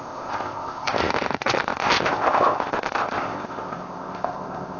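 Car collision: about a second in, a sudden loud crash of crunching, clattering impacts lasting about two seconds, then dying away, over steady road noise.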